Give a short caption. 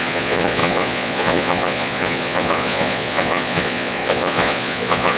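Hydraulic ram pumps running, with water gushing and splashing out around the waste valves. Frequent short clacks and knocks, irregularly spaced, sound over a steady rush of water.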